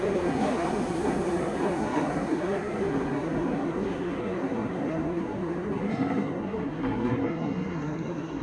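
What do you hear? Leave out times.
R62A subway train pulling out of an underground station and accelerating away.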